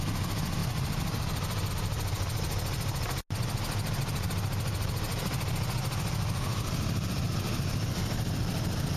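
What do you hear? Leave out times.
Steady rotor and engine noise of a small helicopter in flight, heard from inside the cabin, heaviest in the low end.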